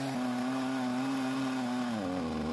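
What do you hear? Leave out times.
Stihl MS361 chainsaw with a 28-inch bar running at full throttle while it cuts deep into a large crotch log. Its engine pitch sags and recovers again and again as the chain is loaded down in the cut.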